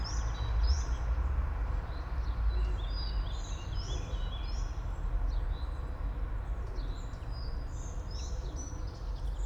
all the mornings of the ... - apr 30 2013 tue